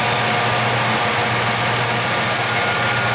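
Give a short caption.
Steady mechanical drone of a moving vehicle heard from inside a car, with several held humming tones over a constant rushing noise.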